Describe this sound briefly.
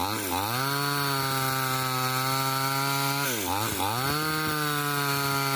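Petrol chainsaw ripping lengthwise through an old coconut palm log at full throttle.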